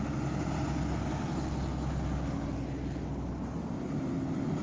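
Fire truck's Cummins diesel engine running loud and steady as the truck drives by close, a deep even drone throughout.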